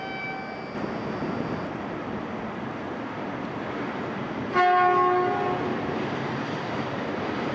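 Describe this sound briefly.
Shinkansen train pulling into the platform.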